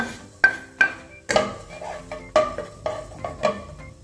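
Minced garlic scraped from a wooden chopping board into an aluminium pot, then stirred with a wooden spatula. About seven sharp knocks of wood against the metal pot, each followed by a brief ring from the pot.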